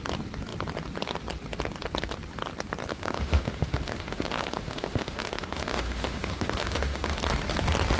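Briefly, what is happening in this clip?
Steady rain falling on wet ground and surfaces.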